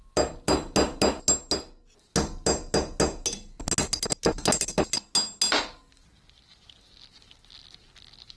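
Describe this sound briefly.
A hammer strikes a steel pin punch on the cast-iron body of a vise in three quick runs of sharp metallic ringing blows. Scattered softer knocks and clicks follow.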